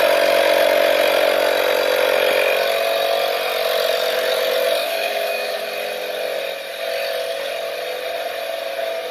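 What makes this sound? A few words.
tire inflator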